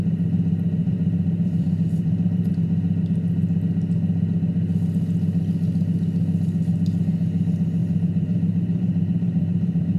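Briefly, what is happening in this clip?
Electric potter's wheel motor running at a steady speed with a constant low hum.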